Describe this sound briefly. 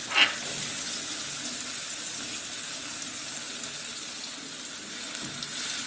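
Ground spice paste of shallots, garlic, ginger and chilli sizzling in hot oil in an aluminium wok as it is stirred with a metal ladle.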